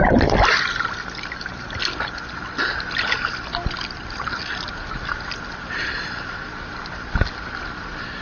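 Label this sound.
underwater bubbles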